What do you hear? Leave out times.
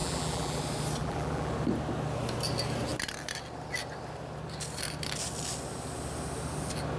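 Aerosol can of Minwax urethane spray varnish hissing in long passes with a few short breaks, as the finish coat is sprayed onto a wooden chair frame.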